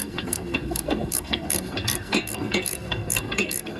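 Ratchet spanner clicking as it is swung back and forth to undo a front anti-roll bar drop link nut: a run of sharp clicks, about two or three a second.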